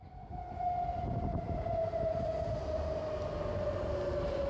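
Kawasaki–CRRC Sifang C151C metro train pulling into a station, its traction motors whining in a tone that falls steadily as the train brakes, over a low rumble of wheels on the rails. A couple of short knocks come about a second in.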